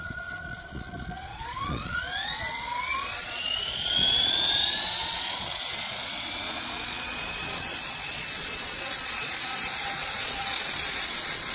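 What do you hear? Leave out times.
Radio-controlled model helicopter spooling up on the ground.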